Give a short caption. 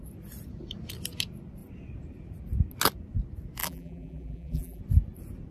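Gloved hands handling an old leather sunglasses case and metal-framed sunglasses: scattered short, sharp clicks and soft rustles, with a few light thumps, all faint.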